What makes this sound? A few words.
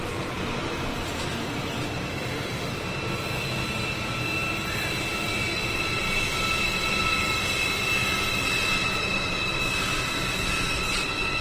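train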